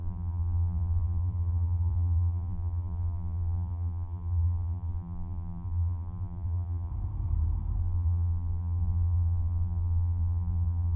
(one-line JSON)
{"title": "Utena, Lithuania, dam's construction", "date": "2021-09-05 15:50:00", "description": "little half \"hidden\" river (main part is underground). small dam and some metallic details. geophone drone recording.", "latitude": "55.50", "longitude": "25.62", "altitude": "104", "timezone": "Europe/Vilnius"}